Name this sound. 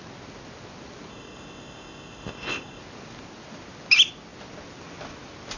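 parrot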